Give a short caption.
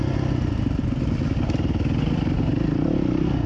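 Motocross motorcycle engines running hard, with the engine note rising and falling as the bikes rev.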